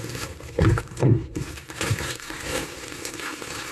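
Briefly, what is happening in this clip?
Clear plastic packaging crinkling and tearing as hands pull it off a book.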